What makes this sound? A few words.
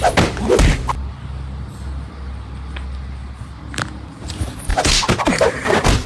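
slapping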